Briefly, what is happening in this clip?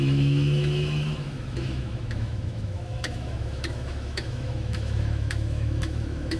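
Street traffic running close by.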